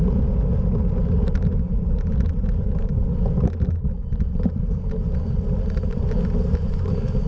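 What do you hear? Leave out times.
Loud, steady wind rush and rumble on the microphone of a cyclocross bike ridden over rough off-road ground. Occasional short clicks and knocks from the bike come through it.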